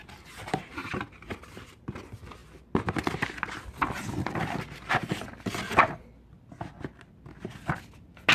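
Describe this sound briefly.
Plastic packaging and cardboard box flaps crinkling, rustling and tearing in irregular bursts as accessories are unpacked.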